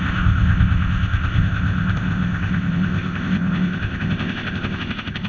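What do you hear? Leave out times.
Banger racing car's engine running on the throttle, heard from inside the stripped-out cabin.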